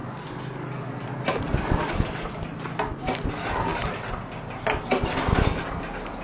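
Briggs & Stratton lawn mower engine being pull-started by its recoil cord, turning over in several uneven pulls without catching and running.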